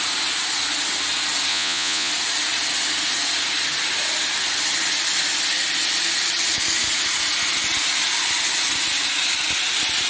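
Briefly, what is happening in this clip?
BOPP tape slitting machine running, film and rollers making a steady, even rushing noise over a low machine hum.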